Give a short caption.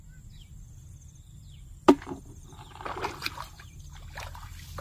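Shallow water splashing and sloshing in irregular bursts.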